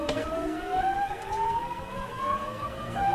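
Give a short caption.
GTO-thyristor VVVF inverter and traction motors of a 209 series 3000 subseries train whining as it pulls away from a stop. Several tones rise together in pitch.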